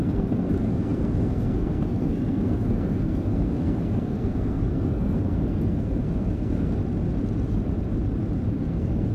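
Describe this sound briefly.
Steady low roar inside the cabin of a WestJet Boeing 737 rolling out on the runway after touchdown, engine and runway noise together.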